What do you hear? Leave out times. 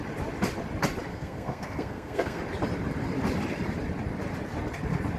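Railway carriage running along the track: wheels clatter irregularly over rail joints and points over a steady running rumble, as the train runs into a station.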